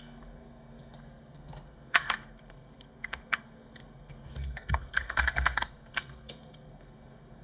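Computer keyboard keys and mouse buttons clicking in irregular bursts: a few scattered clicks, a louder one just after two seconds, then a dense run of clicks around five to six seconds in.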